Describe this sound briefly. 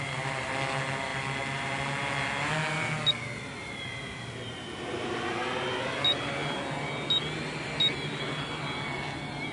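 Tarot FY680Pro hexacopter's six brushless motors (NTM 3536 910kv) driving 12x3.8 APC propellers: a steady multirotor buzz with a whining pitch that wavers as the flight controller holds it in the air.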